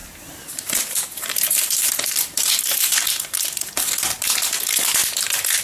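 Plastic snack-cake wrapper crinkling and crackling as it is handled and squeezed to push the cake out. The rustling starts about half a second in and carries on with many sharp crackles.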